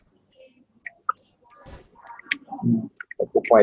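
A computer mouse clicking: about eight short, sharp clicks, spaced unevenly over the first two and a half seconds, as a text box is selected and dragged in a word processor.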